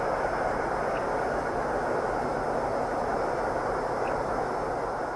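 Steady rolling rumble of a Union Pacific double-stack intermodal train running on the rails, easing slightly near the end.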